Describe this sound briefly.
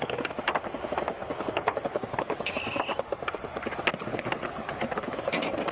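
Skateboard wheels rolling over stone plaza paving, a continuous rattling rumble with a few sharper clacks of the board.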